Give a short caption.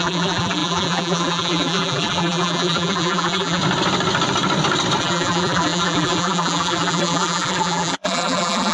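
Tractor engine running steadily under load as its front-mounted reaper cuts standing wheat.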